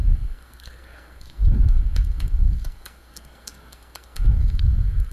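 Typing on a computer keyboard in three short bursts, the keystrokes heard as dull thumps with light clicks between them.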